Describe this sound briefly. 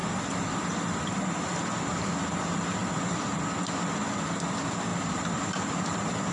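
Steady droning hum of running kitchen machinery, with occasional light clicks of a spoon on a plastic plate.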